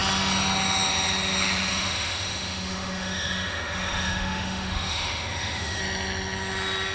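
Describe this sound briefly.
Large remote-control scale Hughes MD 500D helicopter flying low: a steady whine from its drive and rotors, with the pitch sweeping and the level swelling and fading as it passes back and forth.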